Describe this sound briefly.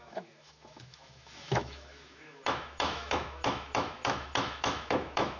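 Hammer peening a new copper boat nail over its rove to form a rivet, with a dolly held against the nail head on the outside of the wooden hull. A few separate knocks.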